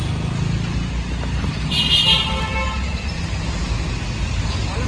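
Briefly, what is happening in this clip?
Busy street traffic, cars and motorbikes running steadily.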